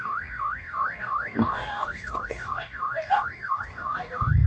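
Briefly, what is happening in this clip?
A car alarm sounding.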